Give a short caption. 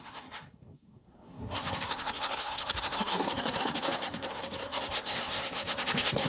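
Stiff paintbrush scrubbing oil paint onto a stretched canvas.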